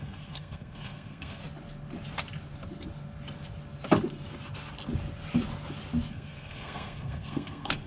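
Handling noises inside a small aircraft's cockpit: scattered clicks and knocks, the loudest about three and a half seconds in and near the end, over a steady low hum.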